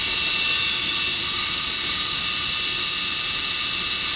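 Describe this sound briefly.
Zipline trolley's pulley wheels running fast along the steel cable: a steady high whine with several tones over a rushing noise.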